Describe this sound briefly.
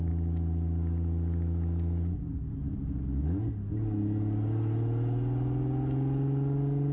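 The Toyota Soarer's 2JZ single-turbo straight-six is heard from inside the car, running steadily at constant revs.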